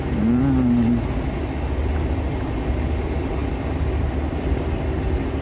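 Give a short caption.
A man eating a sandwich from a paper bag.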